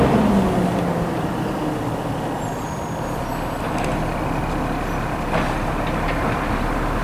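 Garbage truck's diesel engine idling at a distance, a steady low hum, with a few light knocks in the second half.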